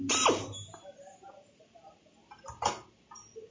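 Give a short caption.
Handheld pneumatic drill on an air hose, run in short trigger bursts against an aluminium curtain-wall profile.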